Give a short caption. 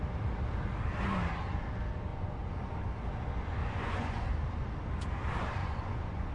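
Truck driving on the road: a steady low rumble of engine and tyres, with four swelling whooshes over it.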